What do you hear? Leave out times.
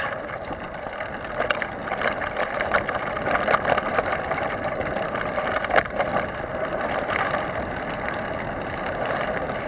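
Mountain bike ridden fast along a dirt forest trail: a continuous rush of tyre and wind noise with frequent small clicks and rattles from the bike.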